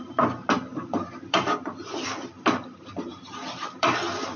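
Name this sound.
spatula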